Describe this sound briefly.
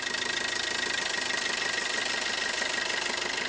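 Toy remote-control car running.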